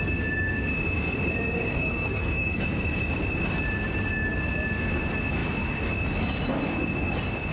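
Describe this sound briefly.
Freight cars of a slow-moving train, boxcars and tank cars, rolling past with a steady low rumble of wheels on rail. A high steady squeal from the wheels holds through most of it, with shorter squeals coming and going.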